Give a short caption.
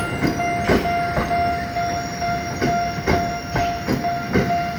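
Tokyo Metro Ginza Line 1000-series train rolling slowly over a level crossing, its wheels clacking over the rail joints.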